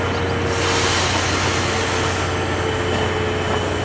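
C58 363 steam locomotive standing with steam hissing: a louder rush of hiss starts about a second in and eases off, over a steady low hum.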